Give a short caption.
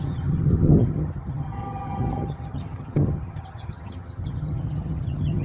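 Outdoor street ambience.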